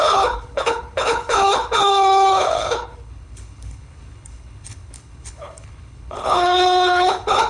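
Yellow-naped Amazon parrot mimicking a crying baby: a run of short sobbing wails in the first three seconds, a pause, then one long wail followed by short sobs near the end.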